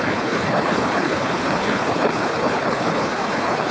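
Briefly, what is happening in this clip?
Loud, steady roar of a big whitewater river rapid.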